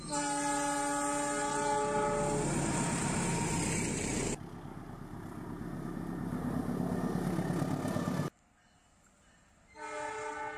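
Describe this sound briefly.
Diesel locomotives of passenger trains sounding long multi-note horn blasts several times, with the rumble and wheel clatter of the passing trains between them. Each piece breaks off suddenly where the next one begins.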